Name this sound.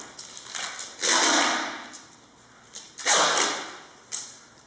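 duct tape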